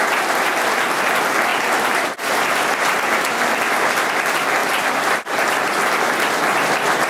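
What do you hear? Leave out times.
Large audience applauding steadily, hands clapping in a continuous dense patter, with four brief dropouts.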